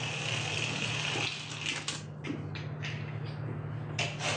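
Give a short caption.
Small objects handled on a glass tabletop: a series of sharp clicks and taps.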